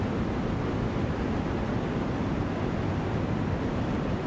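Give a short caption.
Fast creek rapids: whitewater rushing over rocks in a steady, unbroken hiss.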